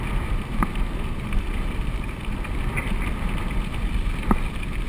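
Steady wind rumble on the microphone of a mountain bike rolling along a gravel track, with tyre noise and a few faint clicks from the bike.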